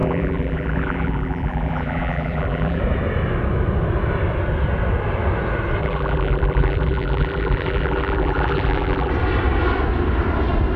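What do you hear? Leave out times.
Jet engines of a Boeing 737-800 airliner on approach with its landing gear down, a rushing noise growing steadily louder as the aircraft comes in low overhead.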